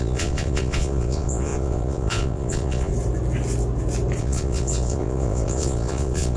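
Small bristle brush scrubbing grime off the rusty steel action parts of an old shotgun: rapid, scratchy strokes with one sharper click about two seconds in, over a steady low hum.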